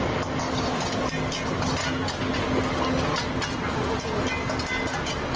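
Food being stir-fried in a steel wok over a gas burner: sizzling, with frequent clinks and scrapes of a metal spatula against the wok, over a steady low hum. The sound cuts in abruptly just after the start.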